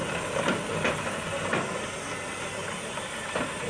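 Corpet-Louvet 0-4-0 steam locomotive moving slowly, with steam hissing steadily. Sharp metallic clanks come at irregular intervals, several in the first two seconds and one more near the end.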